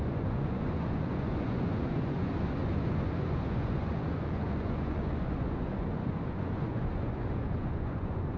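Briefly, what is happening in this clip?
Wind buffeting the microphone of a camera mounted outside a moving Toyota MR2 Mk2, over a steady low rumble from the car and road.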